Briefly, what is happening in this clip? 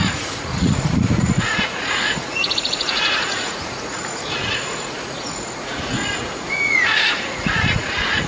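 Several birds calling in a mix of short chirps, trills and a few low calls. Small runs of short downward-sliding chirps come back again and again.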